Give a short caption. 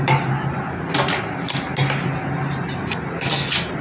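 Part-boiled rice being spooned into a clay cooking pot.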